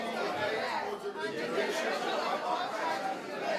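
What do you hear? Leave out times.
A congregation reading a Bible verse aloud in unison, many voices speaking together and blurring into one another.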